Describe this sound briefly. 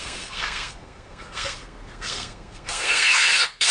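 A few short, faint sprays from an aerosol can of brake cleaner.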